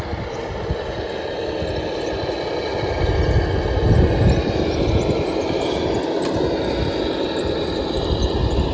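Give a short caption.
Traxxas TRX6 six-wheel RC truck's electric motor and drivetrain whining as it drives, with bursts of low rumble now and then.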